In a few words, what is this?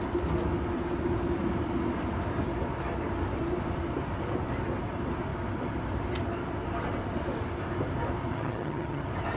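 train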